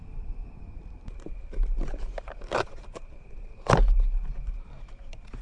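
Light knocks and clicks of objects being handled, with two louder knocks in the middle, over the steady high trill of insects.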